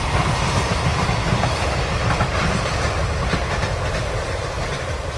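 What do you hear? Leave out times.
Container freight wagons rolling past close by: a steady, loud rumble of steel wheels on rail with rapid clickety-clack from the rail joints.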